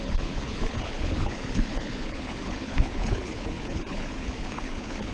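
Steady rushing noise of wind on a handlebar camera's microphone and mountain-bike tyres rolling over a dirt road, with a few low knocks as the bike jolts over bumps.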